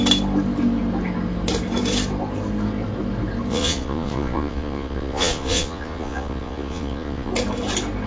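Metal kitchen tongs clinking against a glass jar and a steel pot while mango slices are packed into the jar: sharp clinks come in small clusters every second or two.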